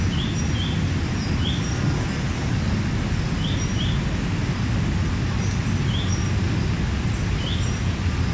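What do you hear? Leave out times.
Outdoor ambience: a steady low rumble of background noise.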